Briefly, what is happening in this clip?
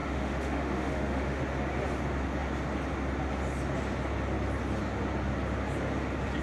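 Steady low rumble of a large indoor arena's background noise, unchanging throughout, with indistinct voices in it.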